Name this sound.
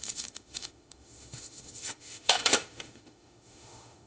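plastic wrapper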